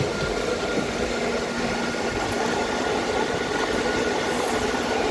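Mumbai suburban local train (electric multiple unit) running slowly, a steady rumble of wheels on rails heard from the open doorway of the coach, with a faint steady whine.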